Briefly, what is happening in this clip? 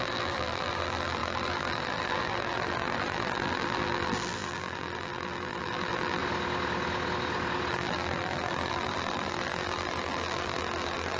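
Scania R 500's V8 diesel engine idling steadily.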